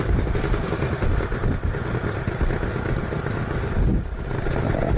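Honda CB500X's parallel-twin engine running as the motorcycle is ridden, with a thump about four seconds in.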